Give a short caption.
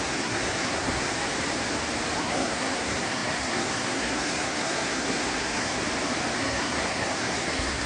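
Large waterfall cascading over a rock face: water pouring and splashing in a steady, unbroken rush.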